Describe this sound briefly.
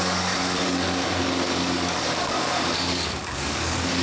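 An engine idling steadily with a low, even hum that wavers slightly now and then.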